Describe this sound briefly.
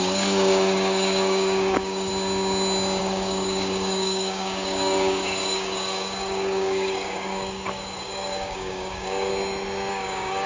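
Electric motor and propeller of a 3DHS 40-inch Edge 540 RC aerobatic plane.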